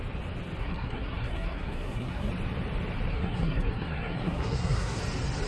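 Steady, deep rush of a large waterfall's water pouring over the brink. A brighter hiss joins about three-quarters of the way through.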